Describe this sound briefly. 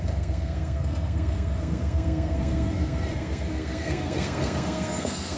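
Diesel-hauled passenger train arriving.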